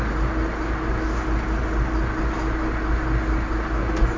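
Fishing boat's engine running steadily: a constant hum over a low rumble, with no change in pitch.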